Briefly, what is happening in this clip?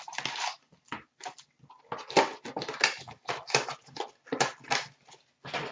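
Trading card packs being torn open by hand and the cards handled: irregular wrapper tearing and crinkling, with cards shuffling and tapping in short bursts.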